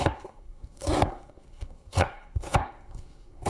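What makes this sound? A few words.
knife chopping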